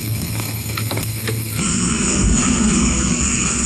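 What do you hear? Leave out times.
Small wood and bamboo fire crackling with a few sharp pops.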